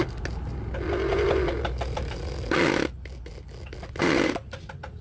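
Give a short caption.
Corded electric drill boring into solid wood, its motor whine rising and falling in pitch as the trigger is squeezed and eased.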